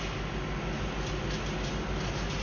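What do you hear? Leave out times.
A heavy vehicle engine running steadily.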